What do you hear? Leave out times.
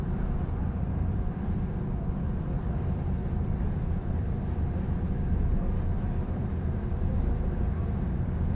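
River ferry's engine running with a steady low drone.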